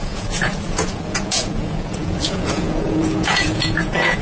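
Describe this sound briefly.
Eggs being cracked and dropped one after another into a stainless steel mixer-grinder jar: scattered sharp taps and clinks of shell on steel.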